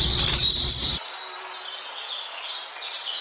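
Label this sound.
tractor engine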